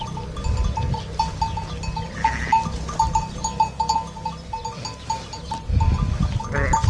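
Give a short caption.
Small bells on grazing sheep clinking irregularly, many quick ringing strikes at one pitch as the sheep move their heads while feeding.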